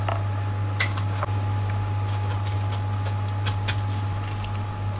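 Small clicks and soft taps of watermelon pieces being handled and set on a wooden cutting board, about half a dozen, the loudest just after the start, over a steady low hum.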